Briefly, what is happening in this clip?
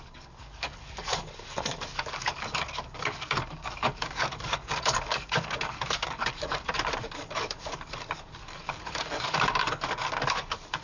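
Irregular clicks, knocks and rattles of hands working loose plastic dashboard trim, wiring and connectors in a car's dash.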